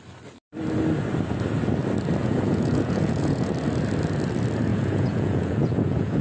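Motorcycle riding along a street: steady engine and road noise mixed with wind on the microphone, starting suddenly about half a second in.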